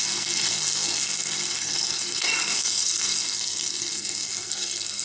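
A coconut and sugar syrup mixture sizzling steadily in a non-stick kadhai on a low flame as a spatula stirs it, the syrup cooking down toward dryness. One sharp click about halfway through.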